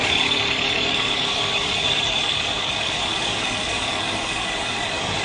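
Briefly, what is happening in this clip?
Automatic wood lathe turning and cutting a wooden workpiece: steady machine running with a high cutting whine.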